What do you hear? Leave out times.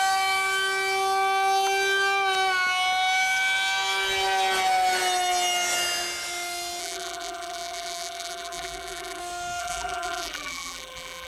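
MiG jet's engine whining as the aircraft flies past. The whine holds several steady tones that slide slowly in pitch.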